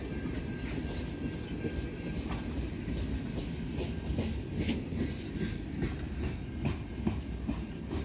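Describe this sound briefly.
Freight cars of a slow-moving CN freight train rolling past close by: a steady rumble with irregular clicks and clanks from the wheels over the rail joints.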